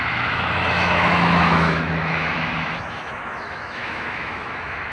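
A car driving past on the road. Its tyre and engine noise swells to a peak about one and a half seconds in, then fades away.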